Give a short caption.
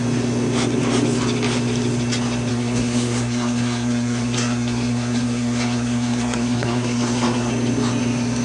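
Small Bichon-mix dog panting, with faint scattered clicks and scratches, over a steady low hum.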